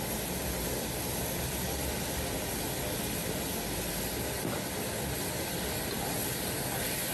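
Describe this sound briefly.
Fish and broth bubbling in a wok over a gas burner, a steady hiss throughout with chopsticks stirring now and then.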